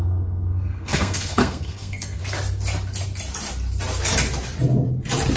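Freshly laid fibreglass (GRP) body panel being flexed and pulled free of its mould: a run of sharp crackles and creaks as it releases, starting about half a second in.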